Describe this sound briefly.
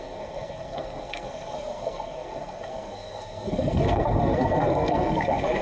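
Muffled underwater noise from a camera held by a scuba diver.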